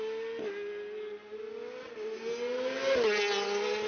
Jacksons Ln, Scarborough, UK - Gold Cup 2020 ...
Gold Cup 2020 ... 600 evens practice ... dpa bag MixPre3 ...
11 September, ~12:00